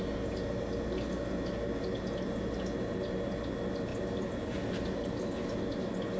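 Steady low room hum with a few faint soft ticks and rustles as a cotton T-shirt is handled and turned over.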